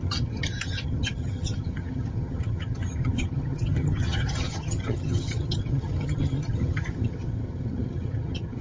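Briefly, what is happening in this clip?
Road and engine noise inside a moving car's cabin: a steady low rumble with scattered light clicks and rattles.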